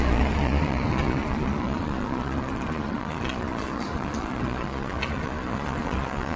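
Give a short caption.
Light city street traffic heard from a moving bicycle.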